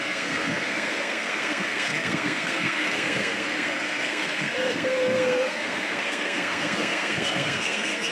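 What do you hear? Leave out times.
Battery-powered miniature railway train running along the track and into a stone tunnel: steady wheel-and-rail rumble with scattered knocks, growing louder inside the tunnel.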